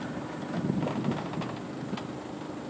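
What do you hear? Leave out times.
Komatsu PC450 hydraulic excavator's diesel engine running steadily as the machine crawls onto a low-loader trailer.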